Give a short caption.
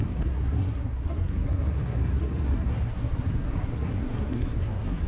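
Jeep driving over an off-road trail: a steady low engine and drivetrain rumble, with a few knocks from the rough ground.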